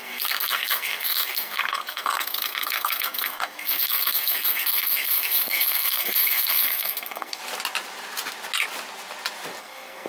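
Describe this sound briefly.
Dry baked oat granola and toppings being handled in a metal baking tray.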